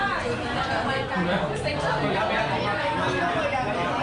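Crowded restaurant chatter: many diners talking at once, a steady, noisy hubbub of overlapping voices.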